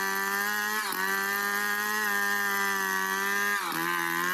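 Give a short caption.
Stihl 070 two-stroke chainsaw running at full throttle while ripping a log lengthwise into boards.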